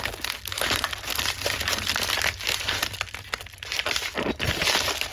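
Padded plastic mailer crinkling and crackling as it is handled, a dense run of irregular crackles with sharper snaps about a second in and near the end.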